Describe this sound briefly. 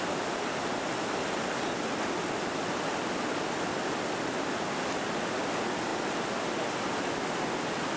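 Whitewater rapid pouring over granite ledges: a steady, even rush of water.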